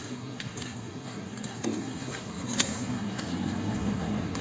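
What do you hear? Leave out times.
Scattered light clicks and taps as a kitten bats at and grabs a small toy ball dangling on a string.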